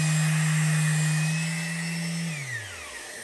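Electric rectangular-pad finishing sander running on white oak plywood, a steady motor hum with a high whine. About two and a half seconds in it is switched off and winds down, its pitch falling away over about half a second.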